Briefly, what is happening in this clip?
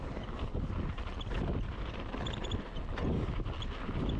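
Mountain bike riding down a frosty gravel trail: wind buffeting the camera microphone over tyres crunching on loose gravel. Frequent short clicks and knocks as the bike rattles over the bumps.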